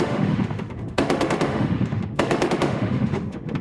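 M2 Browning .50 cal heavy machine gun firing full-auto in short bursts, each a string of heavy shots lasting about half a second. One burst ends just as the sound opens, the next starts about a second in and another about two and a half seconds in. Each burst is followed by a rolling echo.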